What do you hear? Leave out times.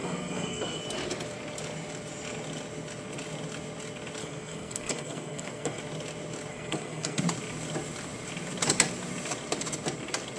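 Samsung CLX-3175FNK colour laser printer running a print job: a steady mechanical whir with many irregular clicks and clacks as the pages feed through.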